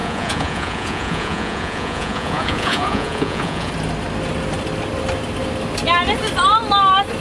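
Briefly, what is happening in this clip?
Open-sided tour vehicle driving along a dirt track, its engine and ride noise a steady rumble heard from on board.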